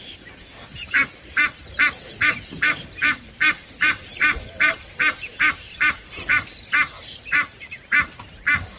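A wild duck honking over and over in a steady rhythm, about two to three short calls a second, starting about half a second in.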